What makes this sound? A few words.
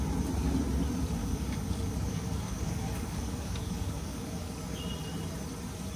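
stove burner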